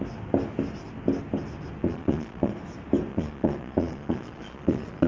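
Handwriting: a run of short scratching strokes and taps, about three a second, as words are written out.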